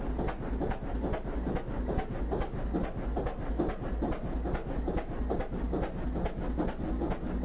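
Small boat's engine running steadily, a fast, even clatter over a low rumble.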